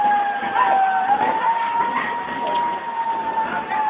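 A steady, high siren-like tone that sags a little in pitch about a second in and then rises back, over a noisy background.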